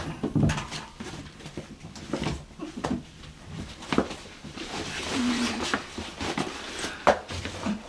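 Scattered knocks, clicks and rustles of a person moving through a doorway and handling a bag, with one sharp knock, the loudest, a little before the end.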